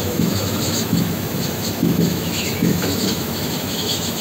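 Marker pen writing on a whiteboard: a few faint, short strokes of the felt tip across the board.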